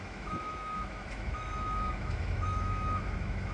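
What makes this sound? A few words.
excavator alarm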